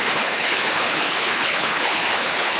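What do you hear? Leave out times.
Whitewater of a river hole and rapids rushing steadily: a loud, even hiss of churning water that does not let up.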